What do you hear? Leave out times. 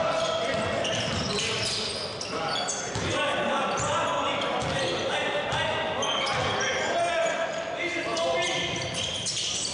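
Basketball game play in a large, echoing gym: the ball bouncing on the hardwood court.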